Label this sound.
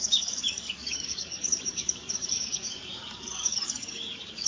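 birds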